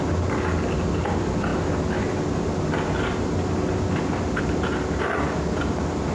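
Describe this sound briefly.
Folded paper origami modules being handled and slotted together: scattered soft crackles and taps of paper.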